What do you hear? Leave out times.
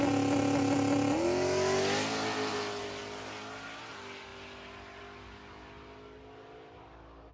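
Turbocharged 4.6-litre two-valve V8 of a New Edge Mustang GT making a drag-strip pass.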